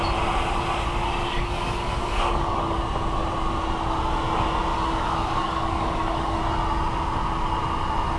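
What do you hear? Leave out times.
A machine running steadily with a constant hum.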